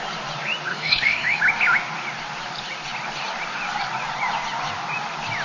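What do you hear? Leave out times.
Bush ambience of many birds calling.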